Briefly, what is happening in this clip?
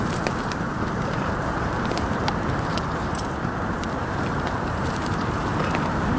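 Meat grilling over a fire: a steady sizzling hiss with scattered sharp ticks and pops.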